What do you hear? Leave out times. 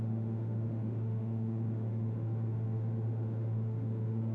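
Cabin drone of a Pilatus PC-12 in flight: its single PT6A turboprop engine and propeller make a loud, steady low hum over rushing air noise, unchanging throughout.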